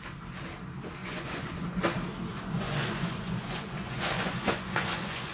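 Rustling and crinkling of a light nylon windbreaker being handled and spread out by hand, with a couple of sharper rustles.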